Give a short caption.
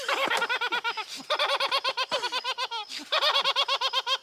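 A woman laughing hard in rapid high-pitched pulses, in three long runs broken by short gasps for breath, with others laughing along more quietly.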